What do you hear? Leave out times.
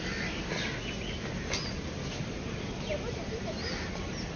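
Crows cawing in a series of short calls, with faint chirps of small birds over a steady outdoor background hiss.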